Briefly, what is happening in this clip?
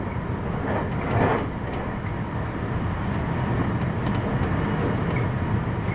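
JR West 521 series electric train with Toshiba IGBT inverter drive running at speed, heard from inside the motor car: a steady rumble of wheels and motors with occasional rail-joint clicks.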